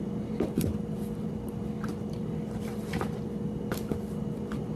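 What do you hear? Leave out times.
Shrink-wrapped vinyl LP jackets being tipped forward one by one by hand: a few light taps and plastic rustles, over a faint steady hum.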